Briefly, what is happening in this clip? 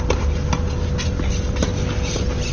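Tennis ball struck by racket on a clay court: a few sharp pops during a baseline rally.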